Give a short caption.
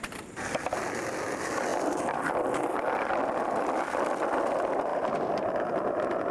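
Skateboard wheels rolling over plaza paving, broken by sharp clacks of boards popping and landing around small kicker ramps. In the last part the sound settles into a long steady roll of wheels on the pavement.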